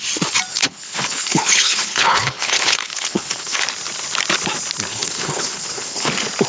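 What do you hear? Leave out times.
Dry earthen crust being broken open by hand: irregular crunching and crackling as lumps of hardened earth crack and crumble away.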